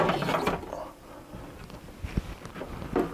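Thick electrical cable being pushed and tucked into a sheet-metal wireway: a scraping rustle shortly after the start, then a few scattered clicks and knocks.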